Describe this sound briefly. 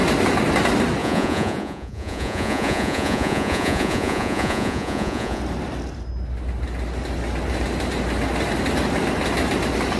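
Subway train running on its tracks with a steady rumble and wheel clatter.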